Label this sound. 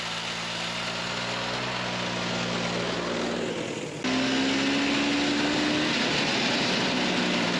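snowmobile engine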